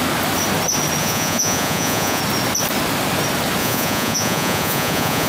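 Common kingfisher giving short, high, thin call notes, four of them spaced unevenly over a few seconds, joined by a faint high trill early on, above a steady background hum.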